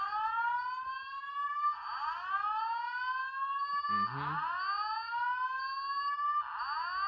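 System Sensor fire alarm speaker playing the slow-whoop alert tone of a Simplex voice-evacuation message: loud rising sweeps, each about two seconds long, one after another. It is the evacuation signal that comes before the spoken announcement.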